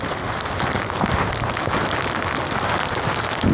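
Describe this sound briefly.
Icy snow falling with a steady fine crackling patter on the snow-covered ground.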